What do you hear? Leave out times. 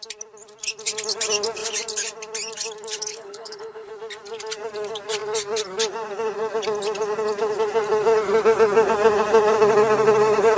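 Buzzing of a housefly.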